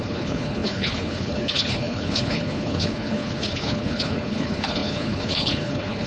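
Slotted metal spatula stirring raw rice into a curry sauce in a large stainless-steel stockpot, with short scrapes and knocks against the pot every second or so over a steady hum.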